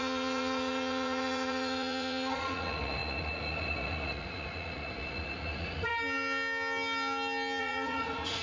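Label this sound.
diesel locomotive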